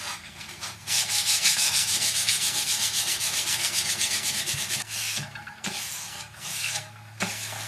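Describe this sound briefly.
Abrasive paper on a hand-held sanding block rubbed back and forth along a Damascus steel knife blade. It starts with a few scattered strokes.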